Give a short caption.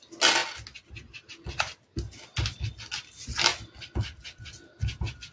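Foam ink blending tool rubbed and dabbed over the edges of kraft-paper frames, applying brown ink in many short, irregular swishing strokes on paper.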